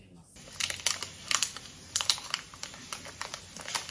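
A plastic candy pouch (Glico Ice no Mi frozen fruit-candy bag) crinkling as it is handled, in quick irregular rustles that start about a second in.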